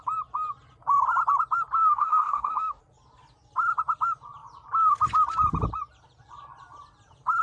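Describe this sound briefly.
Several zebra doves (perkutut) cooing in rapid, stuttering rolled phrases that overlap and follow one another almost without pause.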